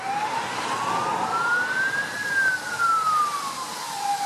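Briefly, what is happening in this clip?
Sirens of two MAN fire engines heading out on an emergency call.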